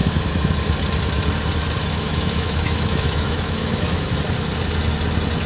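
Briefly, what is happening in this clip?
Diesel construction machinery running steadily, with a couple of sharp knocks. In the last part a fast, even pulsing grows louder: a tamping rammer pounding soil.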